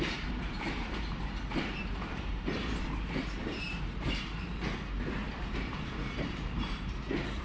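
Jaffar Express passenger coaches rolling slowly along the platform, their wheels clicking over rail joints about twice a second over a steady rumble, with a brief high wheel squeal near the middle.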